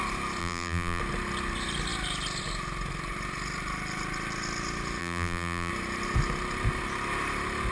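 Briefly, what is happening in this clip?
A go-kart's motor running at speed, its pitch climbing and falling again and again as the kart speeds up and slows.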